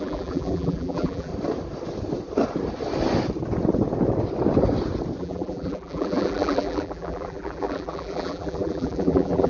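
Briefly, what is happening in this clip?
Wind buffeting the microphone over a steady rushing hiss of sliding down packed snow, with scattered sharper scrapes.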